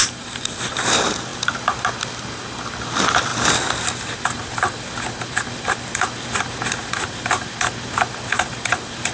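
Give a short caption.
Small metal clicks, taps and a few scrapes as a pump-action .22 rifle is handled and taken apart with a screwdriver.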